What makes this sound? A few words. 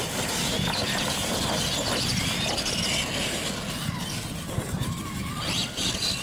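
RC monster truck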